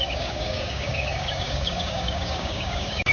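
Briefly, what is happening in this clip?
Wild birds calling: many short high chirps and lower wavering calls over a low rumble of wind.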